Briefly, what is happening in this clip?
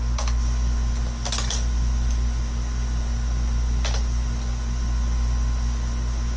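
Computer keyboard keys being typed in a few short runs.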